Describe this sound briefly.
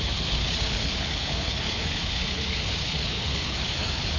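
Belt-driven fixed-pitch micro RC helicopter with a metal rotor head in flight: a steady whine with rotor buzz, the whine's pitch drifting up and down with throttle.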